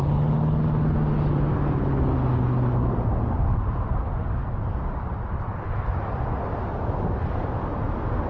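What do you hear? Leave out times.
Road traffic going past, with the hum of car engines under a steady road noise.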